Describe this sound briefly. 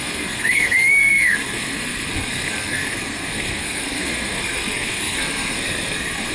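Steady rush of water pouring over rock, with someone whistling.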